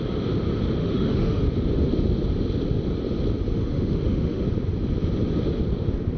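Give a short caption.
Motorcycle engine idling while the bike waits at a red light.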